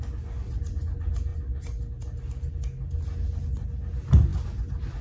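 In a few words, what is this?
scissors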